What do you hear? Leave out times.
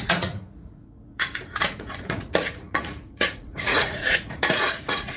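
A metal spoon scraping and clinking against a stainless steel pot as ground spices are stirred into fried onions to roast.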